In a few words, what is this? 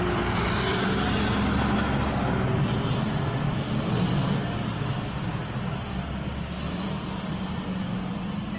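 fire truck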